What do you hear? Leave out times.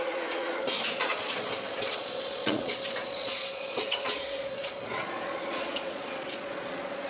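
CNC lathe running a drilling cycle on metal.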